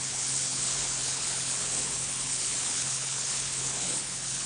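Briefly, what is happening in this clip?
Carpet-cleaning extraction wand spraying hot water into the carpet and sucking it back up: a steady hiss and rush of air over a steady low machine hum.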